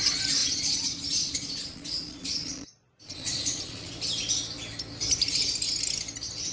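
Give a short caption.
Caged lovebirds chirping and squawking in high, rapid twitters.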